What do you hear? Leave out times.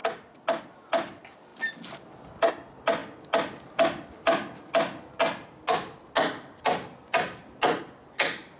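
Hammer driving nails into wooden roof rafters.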